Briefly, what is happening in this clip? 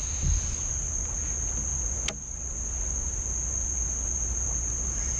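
Steady high-pitched drone of insects, such as crickets or cicadas, in the riverside trees.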